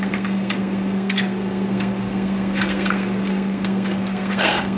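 A few faint metal clicks and taps as a small wood screw is handled and set into a brass walking-stick tip, the clearest near the end, over a steady low hum.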